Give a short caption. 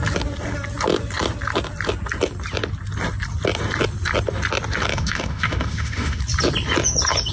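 Young wild pig chewing and crunching bait off the ground.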